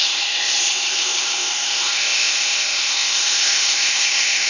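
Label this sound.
hair clipper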